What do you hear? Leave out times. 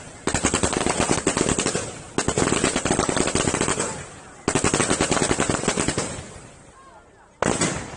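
Fireworks display: a rapid, dense barrage of reports.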